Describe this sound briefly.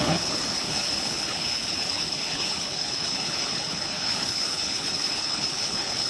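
Panavia Tornado's twin RB199 turbofan engines running on the ground at low power: a steady high whine over a dense rumble.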